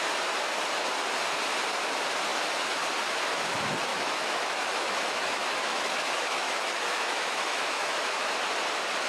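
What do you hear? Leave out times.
Rough sea surf breaking over a rocky shore below a cliff: a steady rush of churning white water, with a few deeper surges as waves hit the rocks.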